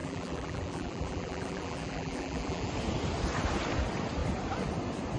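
Sea surf breaking and washing up the beach, swelling a little past halfway, with wind buffeting the microphone.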